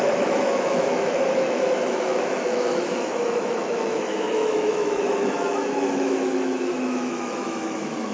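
Seibu 6000 series electric train running in a subway tunnel, heard from inside the car: a steady rumble of wheels and running gear with a motor whine that slowly falls in pitch as the train slows.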